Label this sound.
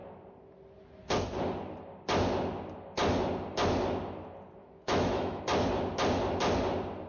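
rifle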